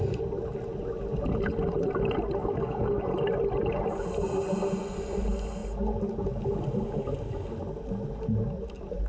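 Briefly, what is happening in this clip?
Muffled underwater sound from a scuba dive: a steady low hum.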